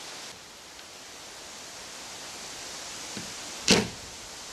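A single loud knock about four seconds in, with a fainter thump just before it, from work at the foot of an old wooden garage door, over a steady hiss.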